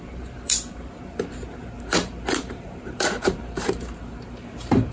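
Fingers picking and tapping at the taped seal on top of a cardboard laptop box: a string of irregular sharp clicks and scrapes.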